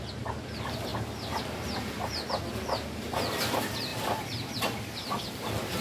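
Birds calling: a steady run of short, high, falling chirps, several a second, with shorter lower calls mixed in among them.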